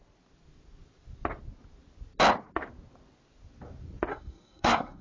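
HK (Heckler & Koch) pistol fired at a slow, even pace: two loud shots about two and a half seconds apart, with fainter sharp cracks in between.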